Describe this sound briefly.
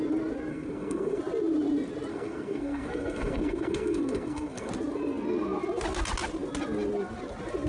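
Domestic pigeons cooing almost without a break in low, rolling coos, the sound of a male puffed up and driving at another pigeon.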